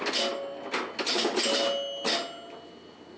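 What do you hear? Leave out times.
1976 Bally Hang Glider electromechanical pinball machine in play.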